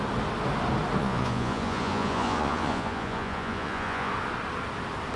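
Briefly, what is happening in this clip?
Honey bees buzzing on an open hive frame.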